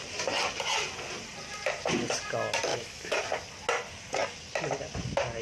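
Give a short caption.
Meat stir-frying in oil in a pan, sizzling.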